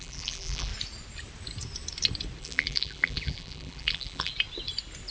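Birds chirping in short bursts of calls, with a few light clicks and knocks in between.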